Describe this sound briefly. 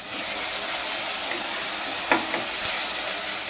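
Masala paste and onions frying in hot oil in a steel kadhai: a steady sizzling hiss.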